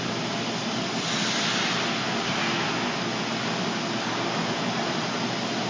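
Steady ice-rink background noise, a constant hum and hiss, with a skate blade scraping across the ice about half a second in and fading out a second or two later.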